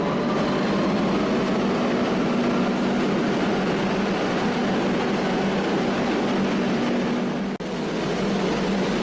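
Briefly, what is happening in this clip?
Madrid Metro 3000-series trains running through an underground station: a continuous rail rumble with a steady hum, and an electric traction whine that falls in pitch as a train brakes in.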